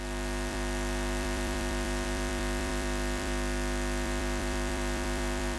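Steady electrical hum: a low drone with many even overtones, faint, fading in at the start and fading out near the end.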